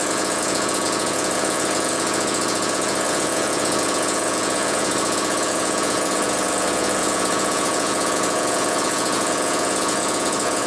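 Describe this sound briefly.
Vintage McCulloch 1-40 chainsaw's two-stroke engine running steadily on the bench without load. The mechanic is unsure of the cause of its poor running, which he thinks could be a bad crankshaft seal or sludge in the crankcase.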